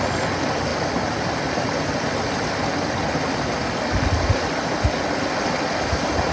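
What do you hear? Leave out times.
Small backyard waterfall: water running steadily down a rocky cascade into a pond, a constant even rushing.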